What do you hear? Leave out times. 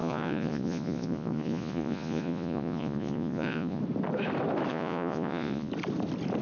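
Strong wind buffeting the microphone over splashing water as a small hammerhead shark writhes against the side of a kayak.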